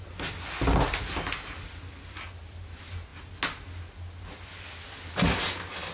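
A swing-arm wall lamp being handled against pine wall panelling: a dull knock about half a second in, a sharp click a little past the middle, and a louder knock with a short scrape near the end.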